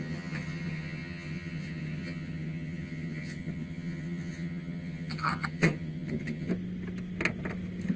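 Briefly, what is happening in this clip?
A steady engine hum from a vehicle idling at the scene.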